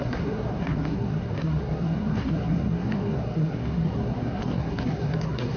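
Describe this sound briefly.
Close-up mouth sounds of a person sipping a drink through a plastic straw and swallowing, over a steady low hum.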